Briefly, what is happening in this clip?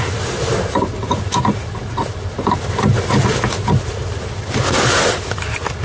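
Plastic clicks and knocks of a small Veepeak WiFi OBD2 adapter being handled and pushed into the car's OBD-II diagnostic port.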